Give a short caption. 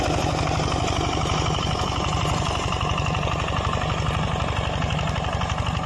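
The water-cooled single-cylinder diesel engine of a walk-behind reaper-binder running steadily with a fast, even chug as the machine cuts grain.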